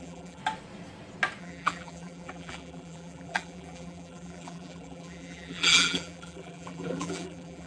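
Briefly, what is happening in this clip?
Metal slotted spoon clinking and scraping against a metal sheet pan while scooping up roasted vegetables.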